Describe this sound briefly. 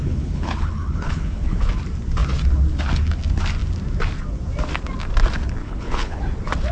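Footsteps of a person walking at a steady pace on a sandy dirt path, with faint voices of other people heard now and then.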